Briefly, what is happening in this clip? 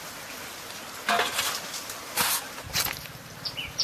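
A blade scraping scales off and cutting up a snakehead fish on a sack: a series of sharp scrapes and knocks.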